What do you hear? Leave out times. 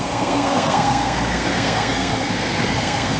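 CrossCountry Voyager diesel-electric multiple unit approaching and passing close by at speed.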